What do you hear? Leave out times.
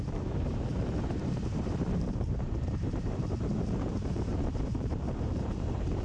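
Sport motorcycle at road speed: heavy wind rushing over the microphone, with the engine underneath.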